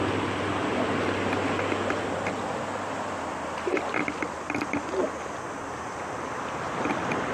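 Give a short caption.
Water swishing and lapping.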